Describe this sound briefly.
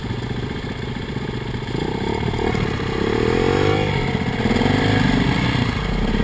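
KTM dirt bike engine heard from the rider's seat, running steadily at low speed.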